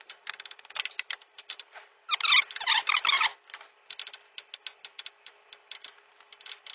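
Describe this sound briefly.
Ratchet wrench clicking in quick strokes as the last alternator mounting bolt is backed out.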